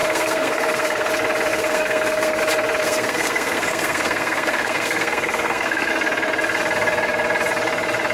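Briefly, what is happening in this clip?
Ferguson 2220 tractor's diesel engine running steadily, heard from inside the cab, with a few sharp clicks.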